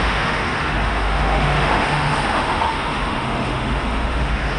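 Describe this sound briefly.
City street traffic.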